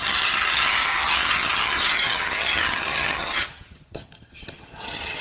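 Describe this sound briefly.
Aerosol can of Soudal expanding polyurethane foam spraying.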